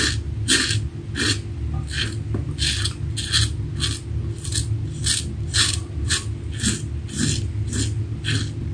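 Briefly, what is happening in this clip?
Safety razor drawn through lathered stubble.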